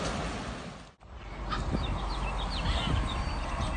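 Glacier ice calving and crashing into the water, a steady rumbling wash that fades out about a second in. After a cut, steady outdoor background noise with a few faint, short high chirps.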